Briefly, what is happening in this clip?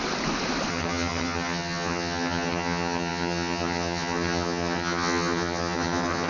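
Steady rush of a mountain river over stones.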